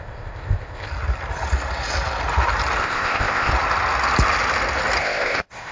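Motorised LEGO freight train running on plastic track, its wheels clicking and rattling. It grows louder as it approaches and passes close by, then cuts off suddenly about five and a half seconds in.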